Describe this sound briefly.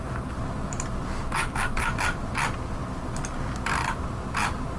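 Typing on a computer keyboard in short bursts of quick key clicks with pauses between, faint, with a few single sharper knocks.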